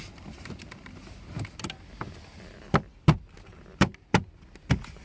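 Plastic interior trim panel under the glove box of a BMW F11 being pressed and knocked into place. About seven short, sharp clicks and knocks come in the second half, the loudest two near the middle, as its clips snap home.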